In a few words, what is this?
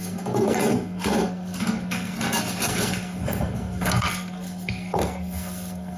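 bread scraper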